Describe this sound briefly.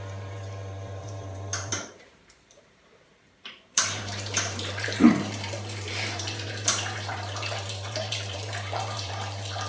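Reneka Viva S two-group espresso machine flushing water through both group heads: a steady low pump hum with water splashing onto the drip tray.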